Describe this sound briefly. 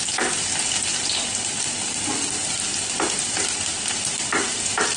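Chopped ginger and garlic sizzling in hot oil in a non-stick kadhai, fried until just turning pink. A spatula stirs them, scraping the pan a few times.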